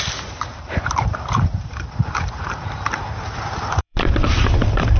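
Dog chewing on a hard plastic object, making scattered irregular clicks and crackles. About three and a half seconds in there is a brief dropout, and a steady low rumble comes in underneath.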